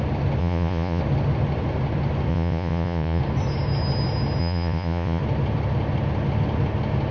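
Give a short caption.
Cummins ISL9 diesel engine of a 2011 NABI 416.15 transit bus, heard from inside the passenger cabin, running steadily without changing pitch.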